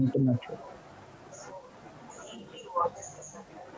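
A man's speech breaks off, then a quiet pause holds a few faint, short, high bird chirps and one brief faint sound about three seconds in.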